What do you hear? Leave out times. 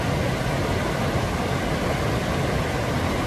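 Mountain stream running high, its swollen flow rushing over boulders in a steady, even noise of white water.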